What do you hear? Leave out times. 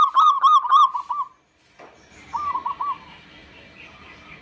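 Zebra dove (perkutut) cooing: a string of phrases, each a fast run of staccato coo notes, repeated about a dozen times with short pauses between.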